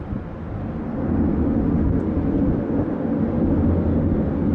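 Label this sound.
turboprop aircraft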